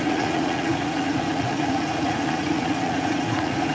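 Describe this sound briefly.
Steady hum of running aquarium equipment, a filter or air pump, with an even hiss behind it.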